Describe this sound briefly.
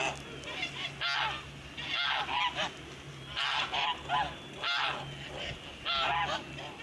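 Kholmogory geese honking.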